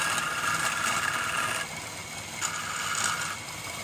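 Wood lathe running with a steel scraping chisel cutting the spinning wooden workpiece: a steady motor hum under a higher scraping sound that stops just under two seconds in and returns briefly around the three-second mark.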